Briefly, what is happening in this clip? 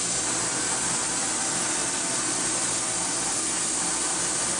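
Steady, loud hiss of rushing air from a 1995 Mazak HTC-400 horizontal machining center, unbroken and even throughout.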